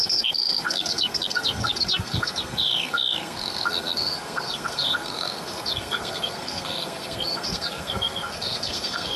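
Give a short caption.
Several small birds chirping and singing in pine woodland, with quick falling whistles and repeated short notes.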